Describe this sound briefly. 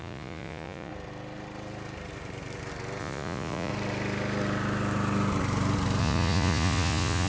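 Walk-behind lawn mower engine running steadily while cutting grass.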